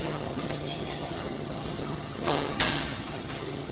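A steady low rumble of room noise with a few short rustling hisses, the loudest about two and a half seconds in.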